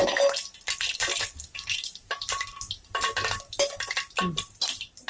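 Hot oil in a kadai sizzling with irregular crackles and pops as fully fried chicken 65 pieces are lifted out with a metal ladle, which clinks and rings against the pan several times.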